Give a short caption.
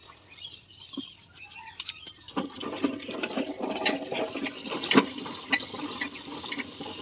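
Water splashing in a plastic bucket as leafy greens are swished and lifted out by hand.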